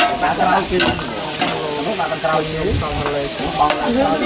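A ladle stirring and scraping yellow spice paste frying in oil in a large aluminium pot, with steady sizzling and a few sharp clanks of the ladle against the pot.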